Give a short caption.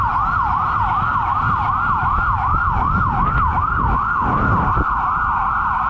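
Emergency vehicle siren sounding.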